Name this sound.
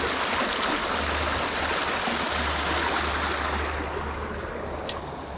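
river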